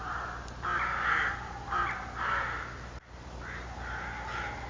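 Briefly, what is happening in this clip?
A flock of crows cawing, with many harsh calls overlapping.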